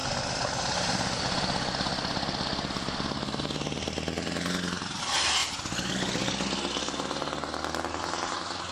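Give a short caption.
Scania V8 truck engines with open exhaust pipes pulling away and accelerating, the engine note climbing and dropping back at several gear changes.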